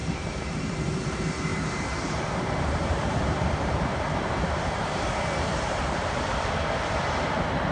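Distant U.S. Navy Blue Angels jet fighters' engines at takeoff power: a steady rumble and hiss that grows slightly louder.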